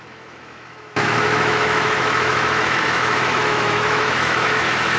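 After a quiet first second, a New Holland Al-Ghazi 65 hp tractor's diesel engine comes in loud and steady, running while it pulls an 11-tine cultivator through the soil.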